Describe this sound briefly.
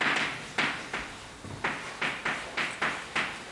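Chalk tapping and scratching on a chalkboard as words are written: clusters of short, sharp taps and strokes.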